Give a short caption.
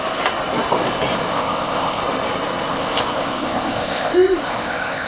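Crickets chirring steadily in the night.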